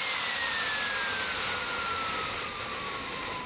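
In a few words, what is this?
jet engine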